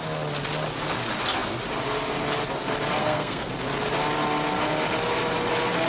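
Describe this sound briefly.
1600 cc class rallycross car heard from inside the cabin, its engine revving up through the gears and falling back at each shift and corner.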